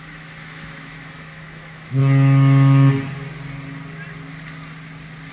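Cruise ship horn sounding one deep blast about a second long, a little over two seconds in, as part of a horn exchange between ships. Beneath it is a steady low hum.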